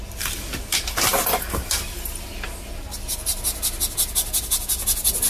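Lime being grated on a long metal rasp grater: rhythmic dry scraping strokes, several a second, starting about two and a half seconds in. Before that, a few sharp knocks as utensils are handled.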